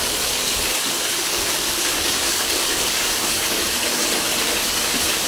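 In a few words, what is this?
water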